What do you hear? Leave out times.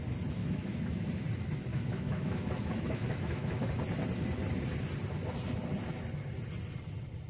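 Passenger train's carriages rolling past on the rails, a loud steady rumble of wheels on track.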